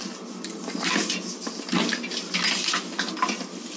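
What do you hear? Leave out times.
Irregular light clicks and knocks with soft rustling, from handling a washcloth and bath supplies while washing a leg during a bed bath.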